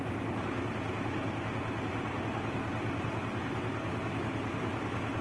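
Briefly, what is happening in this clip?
Diesel engine driving a homemade band sawmill, running steadily at a constant speed without load while a teak log is loaded and positioned on the carriage.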